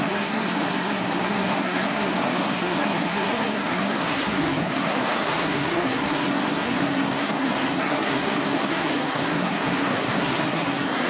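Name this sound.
car engine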